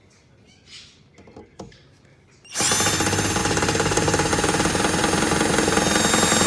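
Cordless drill from a pink hand and power tool set, its motor starting suddenly about two seconds in and running at a steady speed for about four and a half seconds. Before it there are a few light handling clicks.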